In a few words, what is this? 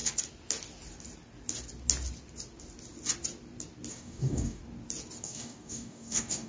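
knitting needles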